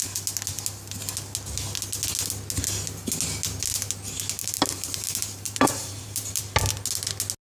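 Wooden spoon stirring sesame seeds as they dry-toast in a non-stick pan, making quick, irregular scraping and clicking. The seeds are nearly toasted.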